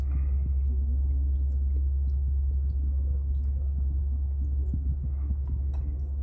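Closed-mouth chewing of a mouthful of chewy cold bibimmyeon noodles, with small wet clicks, over a steady low hum. A sharper click comes near the end.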